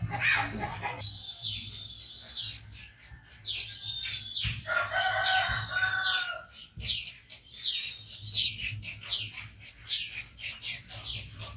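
Rooster crowing once, one long call about four seconds in, over short high falling chirps that repeat about once or twice a second.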